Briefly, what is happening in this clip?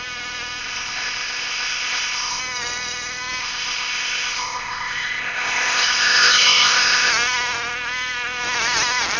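Walk-behind lawn mower running, sped up about tenfold so that it comes out as a high, insect-like buzz.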